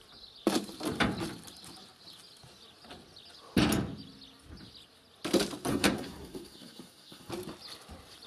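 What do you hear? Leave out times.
Birch poles thrown down from a truck bed, landing on a pile of poles.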